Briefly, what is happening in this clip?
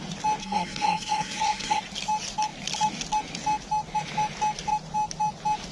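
Minelab Equinox 800 metal detector beeping over a target.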